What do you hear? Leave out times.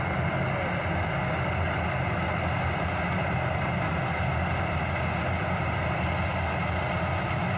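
Dasmesh combine harvester's diesel engine and threshing machinery running steadily under load while it cuts a rice crop.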